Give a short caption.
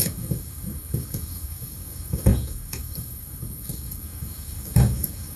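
Small parts and tools being handled on a workbench: a few scattered clicks and taps.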